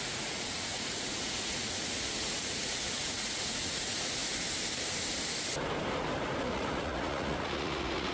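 Steady rushing of a waterfall pouring down a rock face. About five and a half seconds in it changes abruptly to the fuller, lower rush of a creek running over rocks.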